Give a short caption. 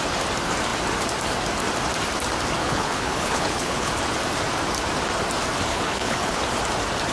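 Steady rain: an even hiss, with scattered sharp ticks of drops.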